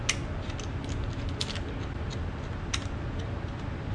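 A few sharp clicks and small ticks of bolts being started by hand in a LiveScope Perspective mount bracket on a trolling motor shaft, over a low steady background hum.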